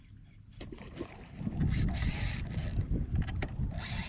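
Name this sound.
fishing reel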